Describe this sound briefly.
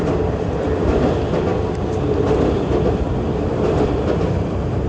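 Diesel limited-express train running along the track, wheels rumbling and clattering on the rails, heard from its own open window.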